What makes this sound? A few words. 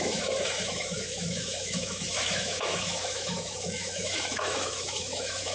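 water tap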